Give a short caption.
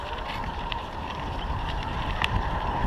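Wind rushing over a chest-mounted action camera's microphone as a bicycle rolls along a paved road, a steady low rumble with light ticking.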